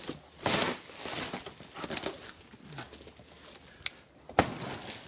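Cardboard boxes being shifted and pulled from a plastic-wrapped pallet: a rustle about half a second in, light scuffs and knocks, and two sharp clicks later on.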